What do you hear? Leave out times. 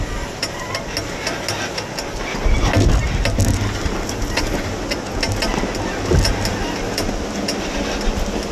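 A 4x4 vehicle crawling slowly over a rocky off-road trail. The engine runs low throughout, under frequent sharp clicks and knocks from rocks and gravel under the tyres and rattling in the vehicle.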